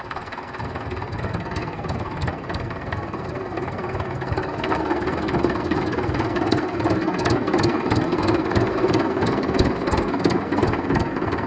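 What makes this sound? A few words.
tractor engine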